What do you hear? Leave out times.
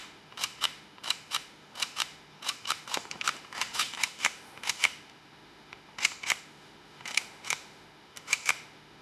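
Small plastic toy projector watch clicking as its image dial is turned: sharp plastic clicks, one or a few at a time.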